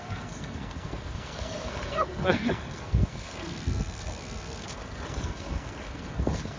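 Steady low rumble of wind and road noise from riding bicycles along a city street, picked up by a camera moving with the riders. A few low thumps come through, about two and a half and six seconds in.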